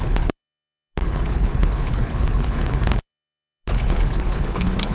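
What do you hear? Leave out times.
Vehicle driving a dirt road, heard from inside the cab: loud rumble of tyres and engine with crackle from the road surface, broken several times by short dropouts.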